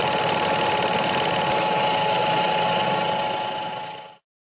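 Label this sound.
machine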